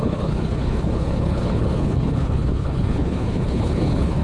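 Motorcycle running at a steady cruising speed on the road: a low engine hum mixed with steady wind and road noise.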